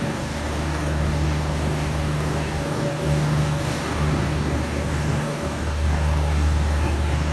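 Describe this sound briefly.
Extrusion laminating machine running steadily: a continuous machine whir over a strong low hum and a faint steady tone, the hum dipping briefly a few times.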